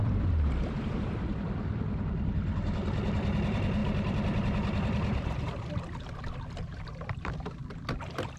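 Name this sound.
outboard motor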